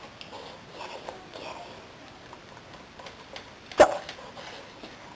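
A Staffordshire bull terrier gives a single short, sharp sneeze about three and a half seconds in, after faint rustling and clicking as he works at the toy.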